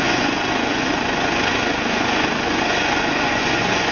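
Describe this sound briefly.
Eurocopter EC135 air-ambulance helicopter running on the ground with its rotor turning: a steady turbine whine over the rush of the main rotor, unchanging throughout.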